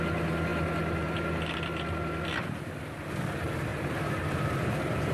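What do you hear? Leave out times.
5.7L MerCruiser V8 inboard engine running steady, with its sterndrive propeller spinning in a water test tank.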